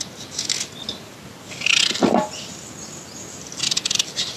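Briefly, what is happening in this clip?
Small knife cutting through firm watermelon rind.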